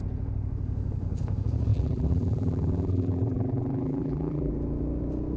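Twin-cylinder adventure motorcycle engine pulling up a climbing mountain road, heard from the rider's seat; about two seconds in its pitch rises gently as it accelerates, then holds steady. Wind noise rumbles on the microphone underneath.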